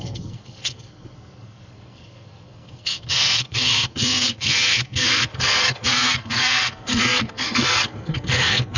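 Short scraping strokes by hand, about two a second, begin about three seconds in. They come from work on a wire during a hashboard repair. Before them a faint steady hum runs with a faint whine falling in pitch.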